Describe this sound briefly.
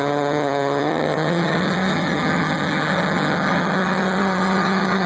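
Small outboard motor driving a jon boat, running steadily.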